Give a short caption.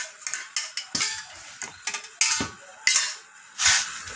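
Aluminium square tubes being handled and set down, clinking and clattering against each other in a string of light metallic knocks.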